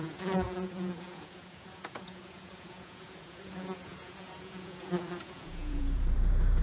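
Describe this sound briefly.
Flying insects buzzing around, their drone wavering as they come and go, with sharp knocks and clicks from camp gear being packed.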